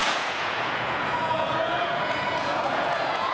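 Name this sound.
starting pistol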